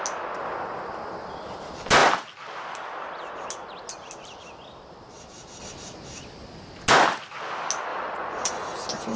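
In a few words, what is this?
pistol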